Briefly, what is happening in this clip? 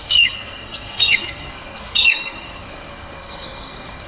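Golden eagle calling.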